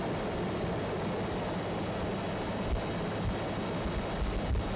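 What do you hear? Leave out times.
Steady, dense engine and airframe noise of the aircraft filming from above, with a faint high whine over it.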